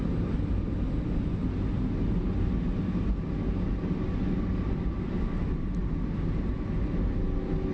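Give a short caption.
Truck engine running steadily at cruising speed with tyre and road noise, heard from inside the cab, with a few faint clicks along the way.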